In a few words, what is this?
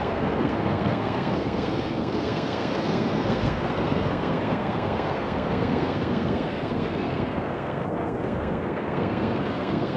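wind noise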